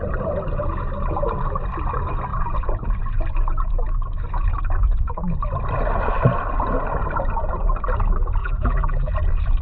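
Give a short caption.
Muffled underwater sound of water churning and bubbling around a swimmer, heard through a submerged camera.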